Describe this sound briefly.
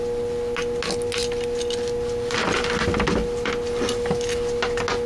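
Small clicks and taps of small metal parts being handled.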